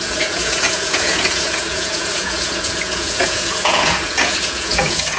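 Metal ladle stirring a thin coconut-milk and flour batter in a metal pot: the liquid swishes and sloshes steadily, and the ladle scrapes and knocks against the side of the pot a few times, mostly in the second half.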